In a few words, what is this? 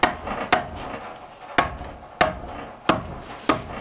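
hammering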